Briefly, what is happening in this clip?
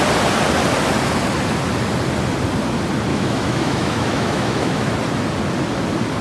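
Mountain stream rushing over boulders and rapids.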